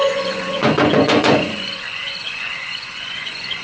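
Knuckles rapping on a window, a quick series of about five knocks about a second in. Insects chirr faintly and steadily in the background.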